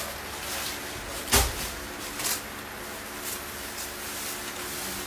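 A few knocks and clicks over a low, steady hum: a loud knock about one and a half seconds in, another near the end, and a few fainter clicks between.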